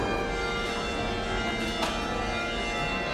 Parque do Bom Jesus, Portugal - Church bells playing - Church Bells Playing
Bells playing recorded inside the church of Bom Jesus de Braga Sanctuary, with people moving and whispering/talking. Recorded with a SD mixpre6 and a AT BP4025 XY stereo microphone.